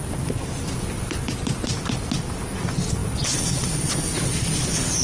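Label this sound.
knocks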